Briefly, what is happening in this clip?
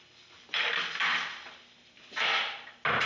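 Water poured from a large water-cooler jug, splashing into a toilet in several loud gushes, faked to sound like someone peeing.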